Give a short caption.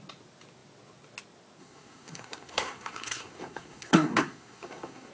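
A cardboard figure box being opened and its clear plastic blister tray slid out and handled: scattered taps and knocks.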